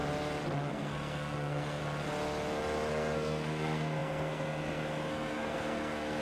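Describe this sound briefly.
MG race car's four-cylinder engine heard from the cockpit, running hard at high revs. The pitch drops and climbs again several times through braking and gear changes, over a steady rush of wind and road noise.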